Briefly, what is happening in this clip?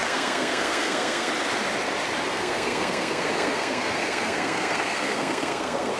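Small waves breaking and washing up a sandy beach at high tide, a steady rushing wash of surf.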